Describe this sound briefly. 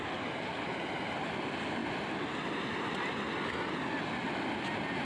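Muddy floodwater pouring over a low concrete weir and churning into white water: a loud, steady rush with no letup.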